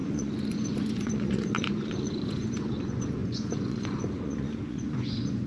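Stray cats being stroked by hand: soft rustling with scattered light clicks and a sharper tick about one and a half seconds in, over a steady low hum.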